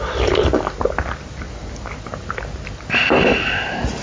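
Gulping sips of a drink from a drinking glass, with small mouth clicks, then a sharp clink a little past three seconds in as the glass is set down, ringing briefly.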